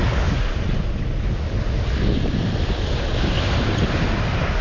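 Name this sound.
wind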